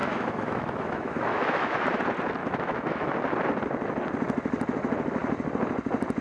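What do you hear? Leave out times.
Off-road motorcycle under way on a rough dirt and gravel track: the engine runs steadily under wind noise, with scattered knocks and clatter from the bumpy surface.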